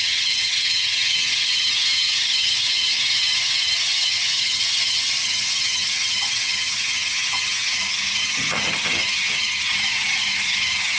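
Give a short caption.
Small geared electric motor of an RC-submarine depth-stabiliser rig, running with a steady whine and low hum.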